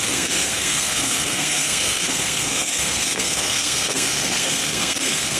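Chopped onion and green capsicum sizzling in oil in a nonstick pan, with a wooden spatula stirring and scraping now and then.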